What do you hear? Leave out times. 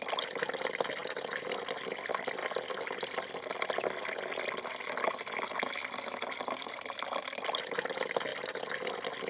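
A thin stream of coffee pouring steadily into a porcelain cup, splashing and trickling into the coffee already in it.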